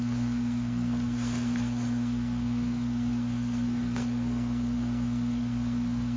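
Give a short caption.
A steady low hum made of two even tones, one an octave above the other. A few faint ticks sound over it as a paintbrush works paint on the palette.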